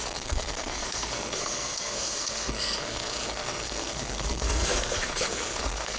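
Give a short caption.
A dog moving and nosing about in deep snow.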